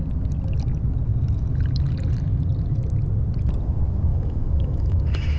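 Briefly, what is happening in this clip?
Lemon juice being poured from a metal cup into glass jars of sliced lemons, with small clinks and knocks of metal and glass.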